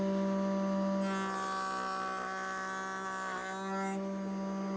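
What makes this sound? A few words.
router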